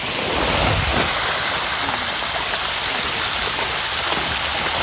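Steady rushing hiss of water, with a few low thumps about a second in.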